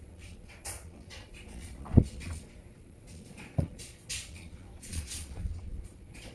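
Clothes being dropped by hand into a top-load washing machine's steel drum: brief fabric rustles and soft thuds, with one sharper knock about two seconds in and another a little later.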